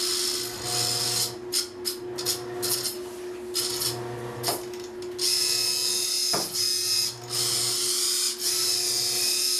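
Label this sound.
electric motor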